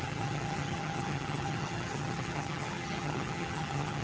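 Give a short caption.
Steady drone of operating-room equipment: a low hum with a constant mid-pitched tone held above it, unchanging throughout.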